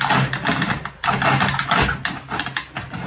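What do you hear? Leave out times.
Hand saw cutting a wooden strip in a plastic miter box.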